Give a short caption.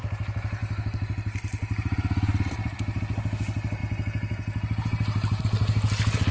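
Bajaj Pulsar N160's single-cylinder engine running at low revs with an even, rapid pulse as the motorcycle crawls over rough ground.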